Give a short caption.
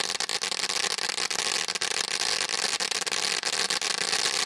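Ground display fountain firework burning: a loud, steady hissing spray of sparks.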